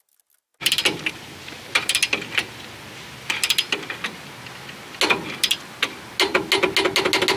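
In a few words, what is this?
ratchet wrench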